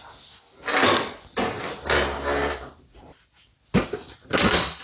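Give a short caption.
Sheet-metal clanks and scrapes as 18 gauge cold-rolled steel is worked on a bench-mounted hand-lever plate shear: several separate bursts.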